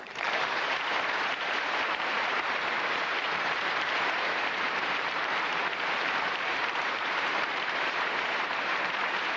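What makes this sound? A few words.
audience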